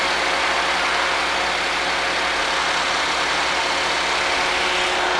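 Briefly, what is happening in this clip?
Suzuki Wagon R's 660 cc K6A three-cylinder twin-cam turbo engine idling steadily, just restarted on fresh oil so it can circulate before the level is checked.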